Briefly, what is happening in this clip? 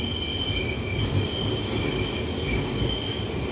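Inside an R62 subway car, a two-tone falling door chime sounds.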